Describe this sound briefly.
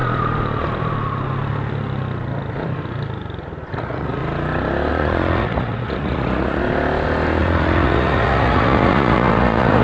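Motorcycle engine running under way, its revs climbing and dropping again and again as it pulls through the gears.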